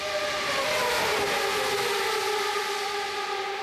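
A racing engine running at high revs, a steady high pitch that dips a little in the first second, then holds and slowly fades.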